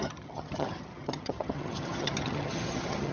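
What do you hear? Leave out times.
Aerosol spray-paint cans hissing in several short bursts.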